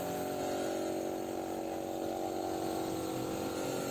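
Compressed-air paint spray gun hissing steadily as it sprays black matte paint onto a pick-up's side spoiler, over the even hum of the air compressor that feeds it.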